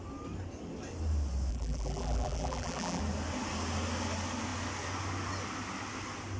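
A large road vehicle's engine rumbling deep and loud close by, starting about half a second in, steady for several seconds, then fading before the end. Voices chat in the background.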